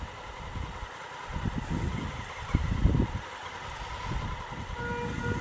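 Honda Africa Twin CRF1000L parallel-twin motorcycle moving slowly through traffic. The engine runs at low revs under uneven wind rumble on the microphone that swells and fades.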